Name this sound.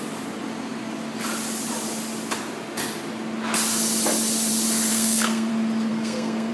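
pneumatic press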